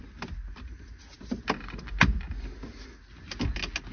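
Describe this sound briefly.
Irregular clicks, knocks and scrapes of plastic and metal parts being handled and fitted around the clutch pedal box under a van's dashboard.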